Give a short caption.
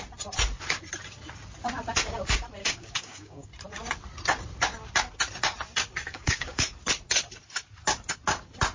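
A hand hammer striking a hot steel knife blank on a steel post anvil, each blow ringing.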